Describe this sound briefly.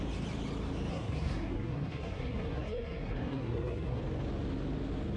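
Engine of a Sodi rental kart heard from on board, running hard as the kart laps, its pitch rising and falling with the throttle through the corners.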